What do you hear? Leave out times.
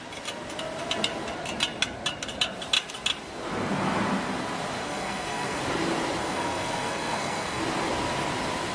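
Spoked motorcycle wheel being worked on a truing stand.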